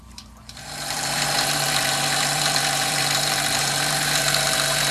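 Small marine diesel generator engine running steadily with an even hum, coming up about a second in.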